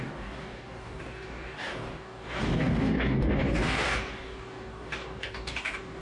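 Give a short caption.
Computer keyboard and mouse being clicked a few times over a steady faint hum.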